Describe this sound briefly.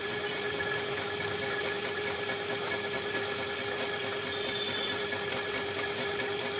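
Metal lathe running while a boring bar cuts inside the bore of a cast rotavator hub.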